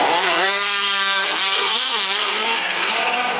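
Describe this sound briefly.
Several 1/5-scale petrol RC trucks racing, their small two-stroke engines revving hard and easing off through a dirt-track corner. Overlapping engine notes rise and fall.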